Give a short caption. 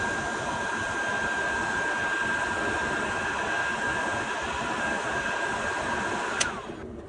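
Electric heat gun running.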